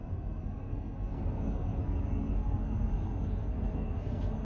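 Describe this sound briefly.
Mercedes-Benz eCitaro electric bus heard from inside the cabin: a high electric motor whine, in two pitches, rising slowly as the bus picks up speed, over a steady low road rumble.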